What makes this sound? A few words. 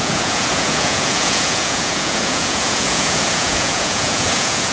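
ocean surf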